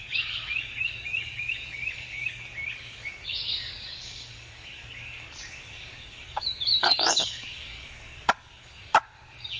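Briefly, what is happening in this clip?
Wild turkeys calling: a gobbler gobbles in rolling runs of rapid notes several times.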